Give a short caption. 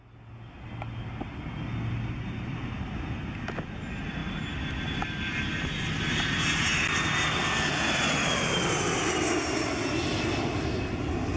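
Cessna Citation X business jet's twin Rolls-Royce AE 3007 turbofans during takeoff.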